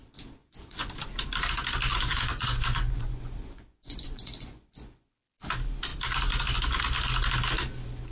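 Fast typing on a computer keyboard in two runs of a few seconds each, with a few separate clicks before and between them.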